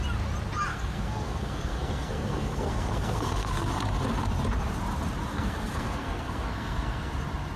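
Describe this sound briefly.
Keikyu 1000-series electric train pulling away through the depot tracks.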